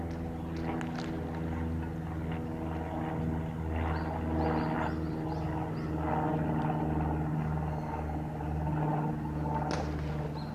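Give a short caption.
A steady low mechanical hum with a fixed pitch runs throughout.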